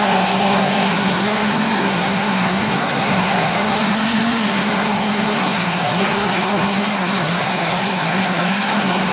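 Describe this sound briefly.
Several chainsaws with carving bars running at once, their engines revving up and down as they cut into wood.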